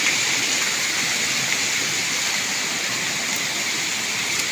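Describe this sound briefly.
Small forest stream splashing down over rocks: a steady rush of running water that grows gradually fainter.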